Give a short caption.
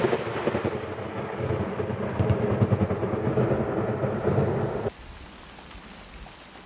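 Thunder from a close lightning strike.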